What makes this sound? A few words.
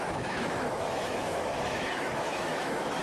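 train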